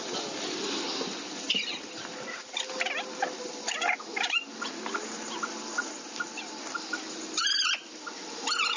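Garden hose water running and splashing on a wet concrete floor, with short, high squeaky chirps from time to time and two louder ones near the end.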